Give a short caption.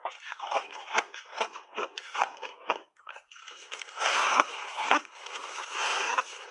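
Refrozen ice chunks crunching and cracking between the teeth, close to lapel microphones.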